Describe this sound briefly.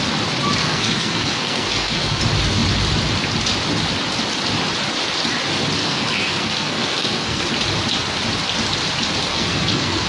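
Steady rain falling on a flooded yard and on louvred glass window panes.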